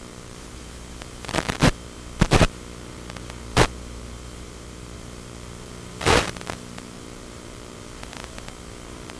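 Steady electrical hum and hiss on the audio of an analog FPV video link. It is broken by short crackles of static about one and a half, two and a half, three and a half and six seconds in, the sign of brief breakups in the radio signal.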